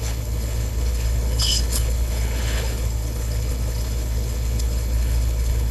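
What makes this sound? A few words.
pot and utensil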